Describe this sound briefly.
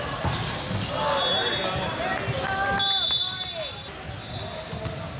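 Volleyball being played in a large, echoing gym: players and spectators calling out and chattering, with thuds of the ball being hit during the rallies.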